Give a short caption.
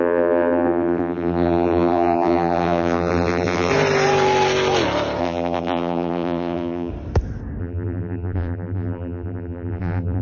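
BMW F80 M3 (twin-turbo straight-six) and Nissan GT-R (twin-turbo V6) racing side by side at full throttle in a roll race.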